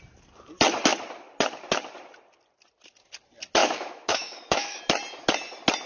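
The tail of a shot timer's start beep, then 9mm pistol shots from a Glock 34: four quick shots, a short lull with faint clicks, then a fast string of about eight more.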